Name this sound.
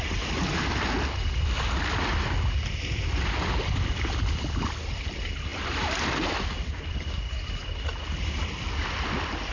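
sea waves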